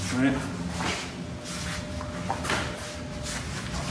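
A few brief swishes and soft knocks from arms and uniforms as punches are thrown and blocked, with feet shuffling on foam floor mats.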